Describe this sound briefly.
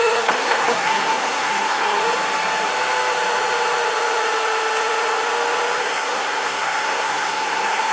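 Delta 3D printer laying down its first layer.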